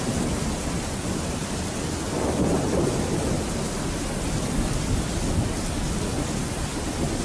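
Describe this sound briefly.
Steady rain with rolling thunder.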